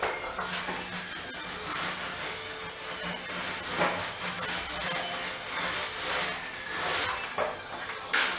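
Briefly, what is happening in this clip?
Paint roller rolling paint onto a wall in repeated strokes: a rhythmic sticky hiss that swells with each pass.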